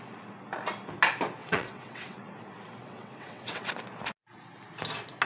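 A few light knocks and clinks of ceramic bowls and ramekins being handled on a kitchen counter, over a steady low hum.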